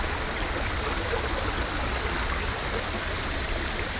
Tianmu 天母水管路古道, Shilin District - Trail
Trail, Stream, Cicadas, Sony PCM D50 + Soundman OKM II
Taipei City, Taiwan